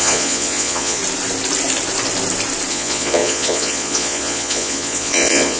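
Chicken kosha gravy sizzling and bubbling in a steel kadai as it cooks down, stirred with a metal spatula. Near the end come two loud metallic scrapes and clatters of the spatula against the pan.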